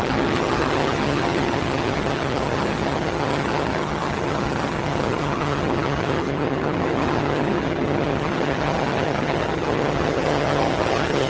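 Jet engine noise of F-15E Strike Eagles taking off and climbing out: a loud, steady rumbling roar. The higher part fades about six and a half seconds in and comes back strongly near the end as another jet climbs out close by.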